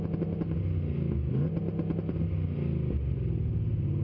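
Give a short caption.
Chevrolet LS6 V8 in a Nissan 240SX, heard from outside the car, revving up and dropping back again and again as the car accelerates through the gears and slows.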